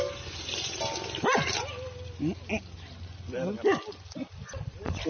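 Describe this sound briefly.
A dog barking in short, separate calls.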